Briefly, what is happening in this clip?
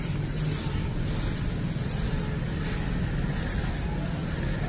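Paint roller rolling wet floor paint onto a concrete floor: a continuous rubbing swish in repeated back-and-forth strokes, with a steady low hum underneath.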